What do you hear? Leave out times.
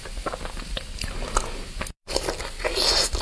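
Close-miked biting and chewing of rice sausage dipped in chili oil.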